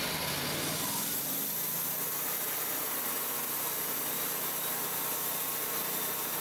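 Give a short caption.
The homemade bandsaw sawmill's 22-horsepower V-twin engine runs steadily with the blade turning, before the cut begins.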